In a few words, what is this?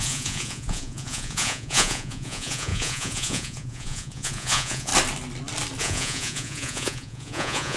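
foil wrapper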